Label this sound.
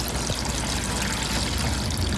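pouring water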